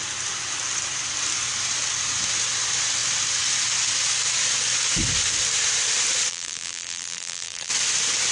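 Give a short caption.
N-scale model trains running on the layout's track: a steady hissing rolling noise of wheels on rail that swells and fades as trains pass.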